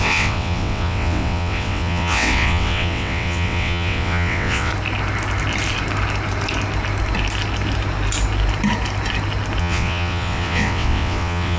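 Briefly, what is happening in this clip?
Coconut-milk sauce simmering with king mackerel pieces in a frying pan: scattered soft pops and bubbling over a low steady hum.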